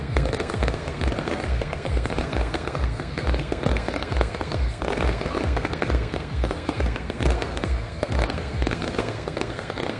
內湖區港富里, Taipei City - firecrackers
Traditional Festivals, The sound of firecrackers
Please turn up the volume a little. Binaural recordings, Sony PCM D100+ Soundman OKM II
Taipei City, Taiwan, 12 April 2014, 20:32